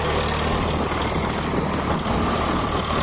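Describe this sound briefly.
Swaraj 744 FE tractor's three-cylinder diesel engine running steadily under heavy load, hauling a trolley piled with soil.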